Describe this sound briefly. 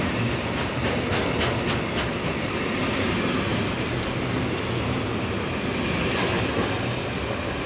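Intermodal freight train of pocket wagons carrying semi-trailers rolling past, its wheels rumbling steadily. Irregular clicks come as the wheels pass over the rail joints, and there are a few brief high wheel squeals.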